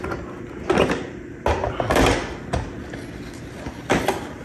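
Hard plastic knocks and clunks of an iRobot Braava 380t robot mop's housing as it is handled, turned over and set down on a tabletop. They are separate knocks spread through the moment, the loudest a little over two seconds in, with a quick cluster of light clicks near the end.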